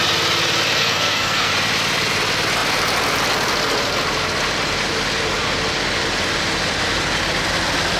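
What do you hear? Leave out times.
Engines of several old tractors running as they drive slowly past one after another, a steady engine drone.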